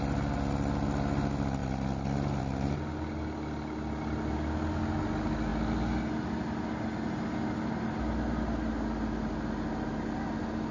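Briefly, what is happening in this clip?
Diesel tractor engines running.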